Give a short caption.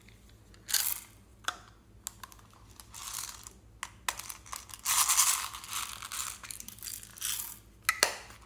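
Hard plastic novelty makeup cases being handled and opened by hand.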